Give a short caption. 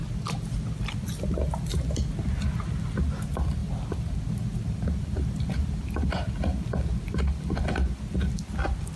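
A dog gnawing and chewing on a large bone.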